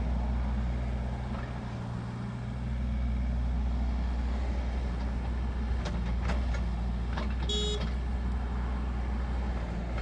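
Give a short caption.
Wacker Neuson EZ38 mini excavator's 1.6-litre three-cylinder diesel running, rising and falling in load as the hydraulic boom and bucket are worked.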